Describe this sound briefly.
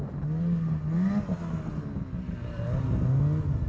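Snowmobile engine revving up and down under load in deep powder snow.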